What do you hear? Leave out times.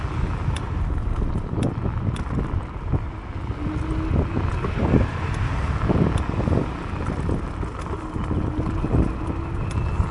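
Wind rushing over the microphone of a moving Teverun Fighter 11 electric scooter, with steady tyre and road noise and scattered short knocks.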